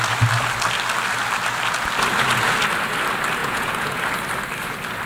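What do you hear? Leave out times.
Audience applauding.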